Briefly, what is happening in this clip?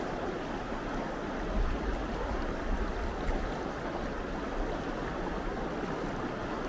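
The Gallatin River flowing, a steady rush of moving water.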